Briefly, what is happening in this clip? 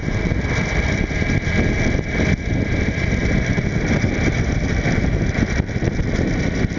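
2004 Suzuki GSF600 Bandit's inline-four engine running steadily at cruising speed, with wind rushing over the microphone.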